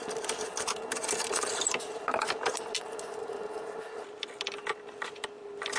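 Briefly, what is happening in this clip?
Hand tools working plywood. First come quiet creaks and clicks of a brace and auger bit boring through the plywood.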